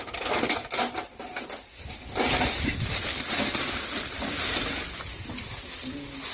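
Hard plastic toy train cars clacking and knocking together as they are handled, then a plastic shopping bag rustling and crinkling steadily as hands rummage through it from about two and a half seconds in.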